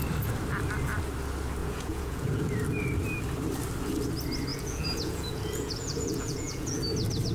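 Outdoor ambience: a low, steady rumble with small birds chirping. About halfway through, a bird sings a fast trill of short, high, falling notes.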